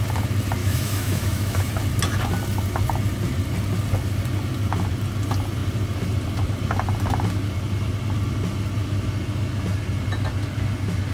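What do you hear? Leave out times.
Chicken pieces sizzling and simmering in a creamy sauce in a nonstick pan, with a spatula stirring and scraping in scattered clicks. A steady low hum runs underneath.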